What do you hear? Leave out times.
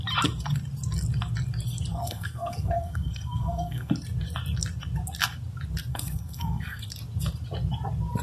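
Newborn miniature pinscher puppies suckling at their mother: a steady run of small wet smacking and sucking clicks.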